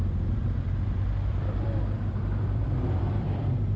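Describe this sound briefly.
Off-road vehicle's engine droning steadily on the move, with tyre and road noise underneath.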